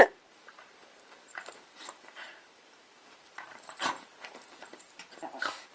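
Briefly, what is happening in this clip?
Small dog giving a single short bark.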